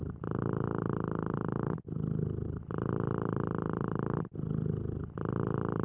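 Domestic cat purring: a continuous rumble broken by a brief pause every second or so, the phases alternating longer and shorter.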